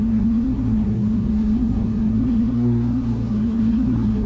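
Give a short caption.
FJ40-based trial buggy's engine heard from its open cockpit.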